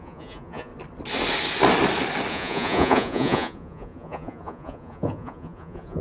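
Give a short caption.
Ramyeon noodles slurped loudly from chopsticks.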